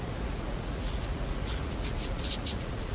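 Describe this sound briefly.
Polishing pad rubbed briskly against a small copper charm, faint scratchy buffing in spells.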